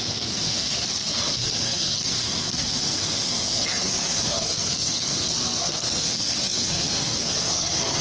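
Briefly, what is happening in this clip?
Raw beef slices sizzling on a hot grilling stone, a steady high hiss as pieces are laid on.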